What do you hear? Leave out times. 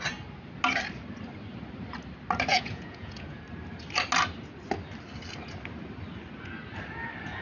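Chickens clucking and a rooster crowing, with several sharp clinks and knocks, the loudest sounds, from steel plates and utensils being handled.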